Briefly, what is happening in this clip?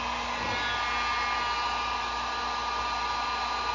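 A few handling clicks and knocks.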